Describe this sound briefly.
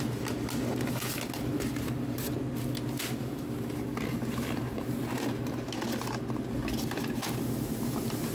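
Paper-based Smarties candy bags crinkling and tapping down on a counter as they are taken out of a cardboard box, irregular sharp rustles and clicks over a steady low hum.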